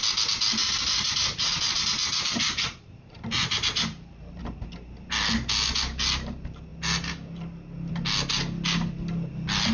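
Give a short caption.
Female sirtu giving a harsh, rapid rattling chatter of the 'konslet' kind, coarse and kingfisher-like.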